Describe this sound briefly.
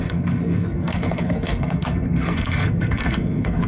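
Little spoons clinking and clattering as they are rummaged through: irregular sharp clicks with brief scraping.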